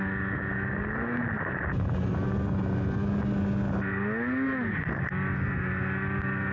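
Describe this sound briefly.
Polaris Khaos snowmobile's two-stroke engine running hard under load in deep powder, its pitch rising and falling again and again as the throttle is worked. A few spells of hiss come and go over the engine.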